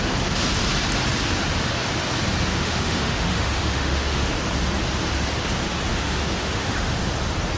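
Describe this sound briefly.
Steady hiss of light rain, with a faint low rumble underneath.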